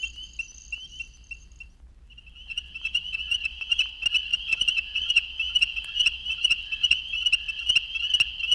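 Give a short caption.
Ornate chorus frogs calling: a regular series of sharp, repeated chirp notes, played back from a vinyl record of field recordings.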